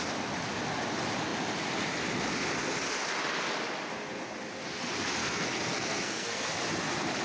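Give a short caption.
Sea waves breaking and washing up a pebble beach.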